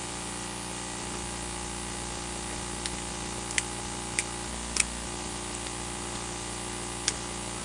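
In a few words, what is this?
room tone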